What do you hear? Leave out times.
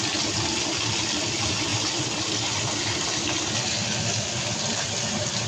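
Raw chicken pieces sizzling in hot oil in a pot.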